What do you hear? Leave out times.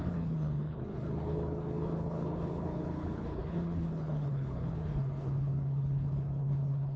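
Ford 4.6 modular V8 with a Pypes exhaust, heard from inside the car on a test drive. It rises in pitch under acceleration and drops back several times.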